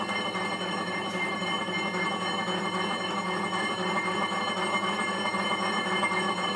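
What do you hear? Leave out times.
Stationary exercise bike's flywheel whirring steadily under continuous pedalling, growing gradually louder.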